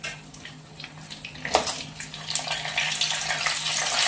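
Cooking oil sizzling in a frying pan around frying turon, the sizzle growing louder through the second half. A sharp clack of metal tongs about two seconds in as a fried roll is lifted out.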